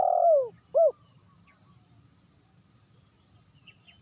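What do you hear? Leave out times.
Spotted dove cooing.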